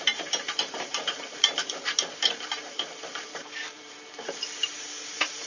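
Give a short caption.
Food sautéing in a pan, the sizzle broken by the clicks and scrapes of a utensil stirring against the pan.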